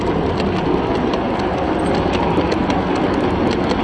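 Model train running on a layout's track, its wheels giving a steady run of small clicks over a continuous rumble of hall noise.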